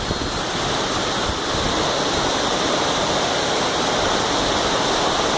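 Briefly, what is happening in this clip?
Steady rushing of a rocky river's water flowing over rocks.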